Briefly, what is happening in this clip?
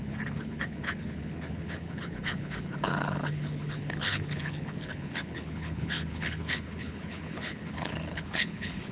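A puppy panting hard as it tugs and bites on a rope toy, with many short clicks and scuffs from the tugging, over a steady low hum.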